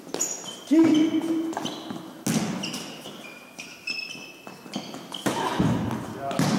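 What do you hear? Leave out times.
Futsal balls being struck and thudding on gloves and the floor of a gymnasium, with sneakers squeaking on the court.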